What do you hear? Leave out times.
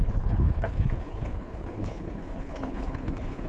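Wind buffeting the microphone of a camera on a moving bicycle: a low, uneven rumble.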